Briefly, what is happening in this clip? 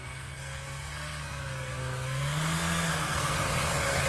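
Vintage John Deere 340 snowmobile's two-stroke engine running at changing throttle, its pitch rising and falling as it revs. It fades as the sled rides away.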